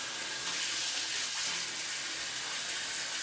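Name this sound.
bath tap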